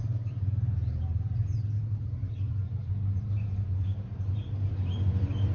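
A steady low rumble of a running engine, with faint short high chirps over it.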